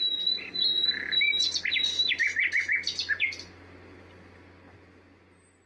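A bird singing: a long steady high whistle, then a quick run of sweeping chirps that stops about three and a half seconds in, over a faint low hum.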